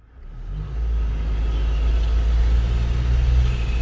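Pickup truck driving, heard from inside the cab: a steady low rumble of engine and road noise that fades in over about the first second.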